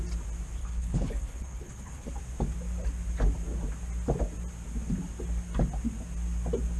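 Sounds of a small inflatable PVC boat on the water: a steady low rumble with scattered light knocks and splashes against the hull.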